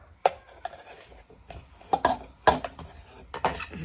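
Scattered clinks and knocks of dishes and cutlery, a few short separate strikes, some with a brief ring.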